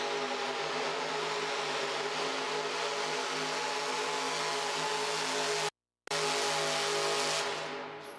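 Mini pulling tractor's engine held wide open at a steady pitch under load as it drags the sled. The sound drops out for a moment about six seconds in, comes back, then falls away near the end as the throttle comes off at the end of the pull.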